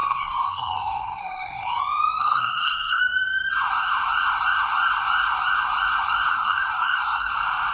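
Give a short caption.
Emergency vehicle siren.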